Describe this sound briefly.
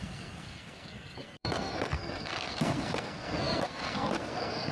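3-inch aerial firework shells going off.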